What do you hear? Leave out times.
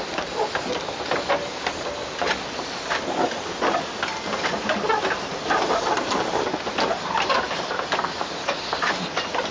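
Narrow-gauge steam train rolling slowly past: steel wheels clicking and clanking over the rail joints as the locomotive and carriages go by, with some hissing of steam from the locomotive.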